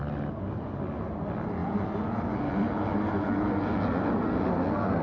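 Motocross bike engine running hard on the track, its pitch rising and falling with the throttle.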